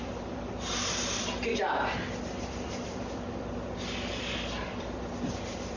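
A woman breathing hard while doing squats. A hissing exhale comes about a second in, followed by a short voiced exhale that falls in pitch. Another breath comes a little after four seconds.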